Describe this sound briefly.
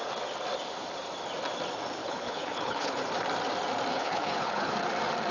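Gas-fired 45mm gauge live steam model locomotive, a Merlin Monarch 0-4-0 saddle tank, running along garden railway track with a short train. It grows steadily louder as it draws near.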